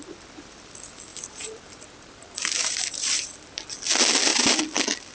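A person breathing out audibly twice, each breath about a second long, with light rustles and taps of body movement on a yoga mat in between.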